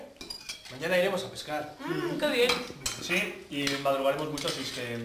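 Cutlery and plates clinking during a meal, under conversation at the table.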